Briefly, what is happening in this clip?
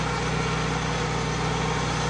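Engine running steadily at an even pitch, driving the hydraulics for the pole loppers.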